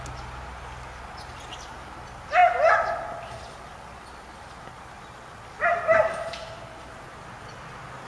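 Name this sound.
animal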